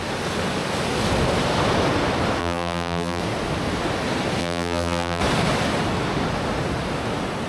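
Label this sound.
ocean waves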